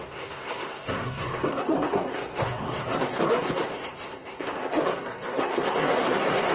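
A hand-held scouring pad scrubbed back and forth over the rusty original paint of a Vespa's steel bodywork, a steady run of quick rubbing strokes taking off surface rust and grime.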